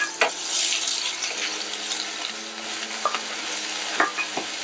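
Chopped shallot and garlic sizzling in hot oil in a frying pan, stirred with a wooden spoon that knocks and scrapes against the pan now and then.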